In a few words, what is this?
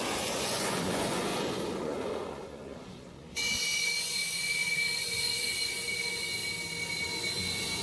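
jet engine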